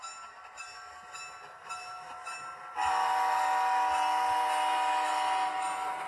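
HO scale Amtrak F40PH model locomotive's onboard sound playing as it pulls its passenger cars in: a rhythmic clicking about twice a second, then a long multi-note horn blast starting about three seconds in and lasting nearly three seconds.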